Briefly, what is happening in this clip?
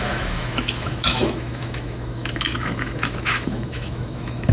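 A metal spoon clinking and scraping against a som tam mortar with a wooden pestle while the dressing is mixed. A few separate knocks and clicks come first.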